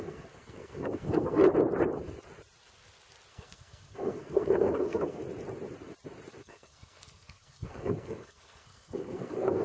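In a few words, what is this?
wind and rain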